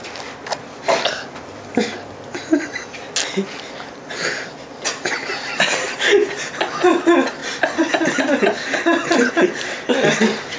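A toddler eating chocolate cake face-first: wet smacking and slurping mouth noises with sharp clicks, then short murmured hums and grunts through the second half.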